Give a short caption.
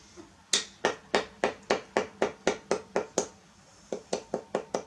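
Bricklayer's steel trowel scraping and knocking on mortar and brick while a brick wall is laid: bouts of clattering scrapes.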